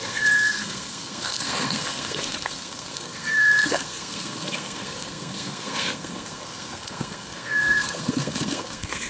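Water sloshing and trickling around a mokoro dugout canoe as it is poled through shallow reedy water, with a few sharp knocks near the end. A short high note repeats about every three to four seconds.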